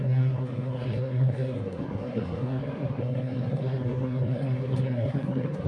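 A steady, low mechanical drone, like a motor running without pause.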